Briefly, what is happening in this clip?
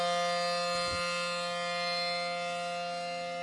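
American Signal P-10 outdoor warning siren sounding its one-minute alert, a loud steady tone held at constant pitch.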